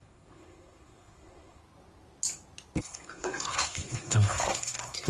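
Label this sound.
marinating chicken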